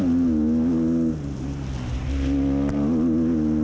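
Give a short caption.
KTM SX-F 250's single-cylinder four-stroke engine running hard at high revs under way.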